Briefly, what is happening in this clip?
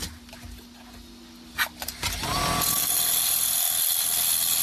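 Bowl gouge cutting a spinning wooden bowl on a wood lathe, a steady shearing hiss as shavings come off.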